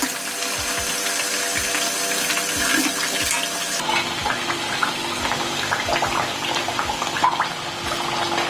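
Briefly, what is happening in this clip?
Thattai vadai (flat rice-flour fritters with chana dal and peanuts) deep-frying in hot oil in a stainless steel pan: a steady sizzle with dense crackling and popping.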